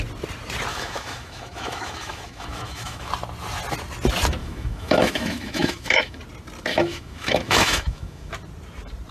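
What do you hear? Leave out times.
Irregular clinks, clacks and knocks of hands handling parts in a truck's engine bay as a rag and a plastic funnel are set into the engine's oil filler opening.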